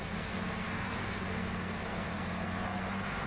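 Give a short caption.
Jeep CJ5's engine running as it drives over rocky off-road ground, the engine speed rising and falling several times.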